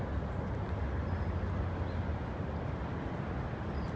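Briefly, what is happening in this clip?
Steady low rumble of distant city traffic.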